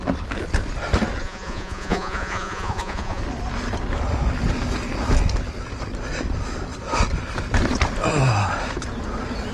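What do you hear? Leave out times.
A mountain bike ridden along a dirt singletrack trail: tyres rolling over dirt and roots, with frequent knocks and rattles from the bike as it hits bumps.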